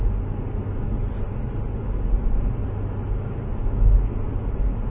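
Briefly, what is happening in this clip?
Car driving at road speed, heard from inside the cabin: a steady low rumble of engine and tyre noise that swells a little now and then.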